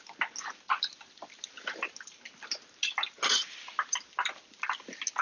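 Egg-coated torrija (bread soaked in milk) frying in hot oil in a pan: a steady, irregular crackling and popping.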